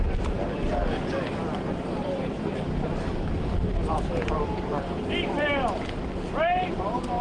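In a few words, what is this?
wind noise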